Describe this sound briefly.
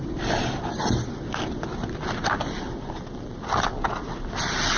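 Stiff paper and card rustling and scraping in a series of short bursts as a black paper sleeve is folded back and a CD is slid out of it.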